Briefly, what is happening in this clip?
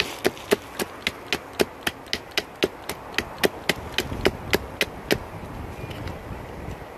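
Small hatchet of a Gootoop multi-tool chopping at the base of a thin wooden stem.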